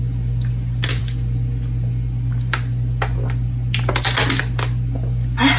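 Thin plastic water bottle crackling as it is drunk from and handled: a few scattered clicks, then a quick cluster of sharp crinkles a little past halfway. A steady low hum runs underneath.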